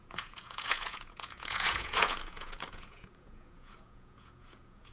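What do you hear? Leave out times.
A trading card pack's wrapper being torn open and crinkled by hand.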